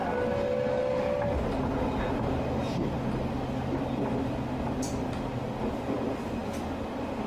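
Odakyu 3000 series electric train running, heard from on board: the whine of its Mitsubishi IGBT inverter and totally enclosed traction motors rises in pitch and cuts off about a second in, as the train stops taking power and coasts. After that come a steady wheel-on-rail rumble and a few sharp clicks.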